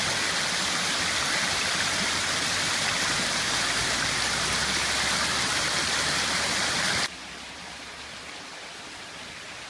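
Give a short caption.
Small rocky brook rushing and splashing over a little cascade.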